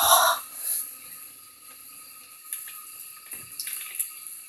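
A thin stream of water trickling from a bathtub faucet into the tub, with a few faint knocks of sneakers shifting on the tub floor.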